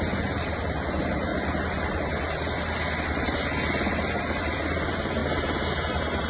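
Military helicopter's engines and rotor running on the ground: a steady low drone with a rapid, even chop of the blades.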